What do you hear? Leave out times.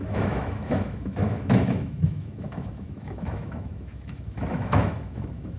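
Plastic wheeled carts and bins being lifted into a box truck's cargo bay, knocking and scraping against the floor and each other: a string of thuds.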